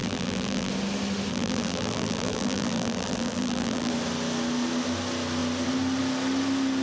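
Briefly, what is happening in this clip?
Supercharged engine of a modified 4x4 pulling truck running loud at a steady pitch.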